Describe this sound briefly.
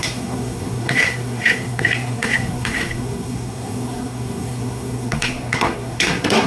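Metal spatulas tapping, clanking and scraping on a cold stone plate as ice cream is chopped and mixed.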